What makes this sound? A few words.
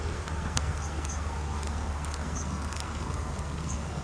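vehicle engine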